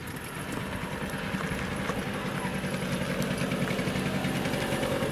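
Small Piaggio Ape three-wheeler's engine running as the truck drives up, slowly growing louder as it approaches.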